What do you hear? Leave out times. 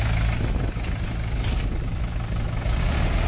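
Mahindra 585 DI tractor's four-cylinder diesel engine running at a steady speed with a deep, even rumble.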